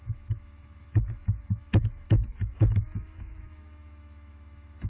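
Computer keyboard keys typed in a quick run of about a dozen keystrokes, then a single further click near the end, over a steady electrical hum.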